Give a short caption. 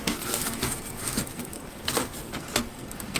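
Scattered clicks and clinks of handling.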